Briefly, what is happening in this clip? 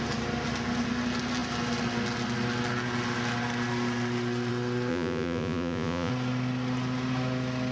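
Ride-on lawn tractor's engine running steadily as it mows, its pitch wandering slightly as it moves about the yard. An electric push mower runs too.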